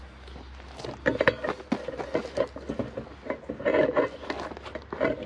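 Steel winch cable being handled and bent by gloved hands against a steel forklift fork while a knot is tied in it: a string of clicks, scrapes and metallic clinks, starting about half a second in.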